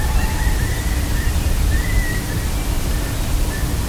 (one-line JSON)
{"title": "Luttons, UK - three owl calls ... early morning ...", "date": "2017-04-01 05:20:00", "description": "Three owl calls ... tawny ... little ... barn ... open lavalier mics clipped to hedgerow ... bird calls from ... curlew ... pheasant ... skylark ... redwing ... blackbird ... some background noise ... tawny calling first ... later has an altercation with little owl ... barn owl right at the end of track ... lots of space between the sounds ...", "latitude": "54.12", "longitude": "-0.54", "altitude": "76", "timezone": "Europe/London"}